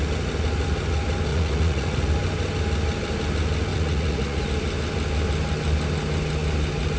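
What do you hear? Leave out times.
Diesel engine of an SRT passenger train running steadily: an even low drone, with a faint higher tone that comes and goes.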